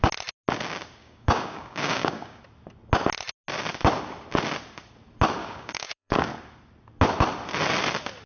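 Aerial fireworks going off in quick succession: about a dozen sharp bangs, roughly one a second, each followed by a fading crackle and hiss as the stars burn out.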